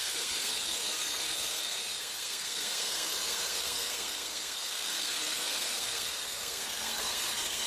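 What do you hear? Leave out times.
Band sawmill blade cutting through a mahogany log.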